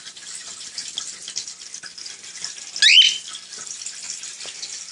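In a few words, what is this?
cockatiel chick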